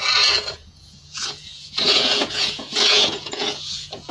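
Steel spoon scraping and stirring semolina with a little ghee around a kadhai as it starts to roast: several rasping strokes separated by short pauses, one long stretch in the middle.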